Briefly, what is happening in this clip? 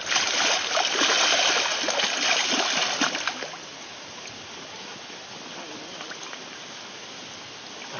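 Water splashing as a hooked coho jack thrashes in the shallows and is grabbed by hand.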